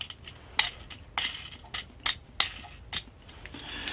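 Small metal hardware clicking and tapping as a washer and wing nut are fitted onto a coach bolt through a wooden clamp: about six sharp clicks over a few seconds, then a brief soft rustle of handling near the end.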